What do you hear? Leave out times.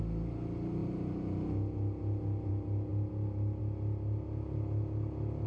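Outboard motor running at planing speed, pushing a small fishing boat, with rushing water from the wake.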